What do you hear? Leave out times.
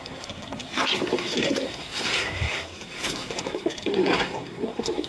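Domestic pigeons cooing repeatedly, several birds overlapping. A few short, sharp sounds stand out above the cooing.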